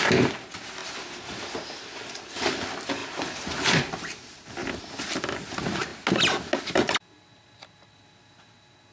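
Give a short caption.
American Eskimo dog barking in separate loud bursts.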